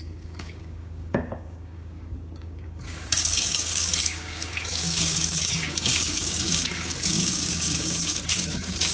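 A couple of faint knocks, then a kitchen tap is turned on about three and a half seconds in. Water runs steadily into the sink, splashing as hands and a bottle brush are rinsed under the stream.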